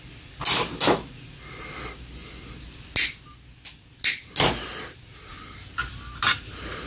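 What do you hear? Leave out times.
A router's circuit board and its plastic housing being handled on a workbench.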